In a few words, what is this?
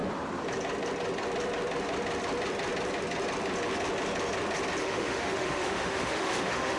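tractor engine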